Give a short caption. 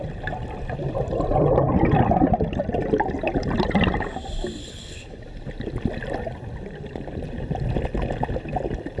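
Scuba regulator breathing underwater: exhaled air bubbles rumbling and gurgling.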